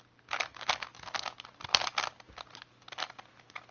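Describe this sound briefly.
A plastic 3x3 speed cube being turned by hand: quick flurries of clicking, clattering layer turns with short pauses between them.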